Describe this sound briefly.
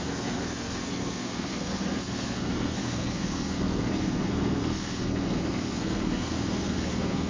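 Engine-driven pressure washer running steadily under the hiss of high-pressure water spraying on concrete.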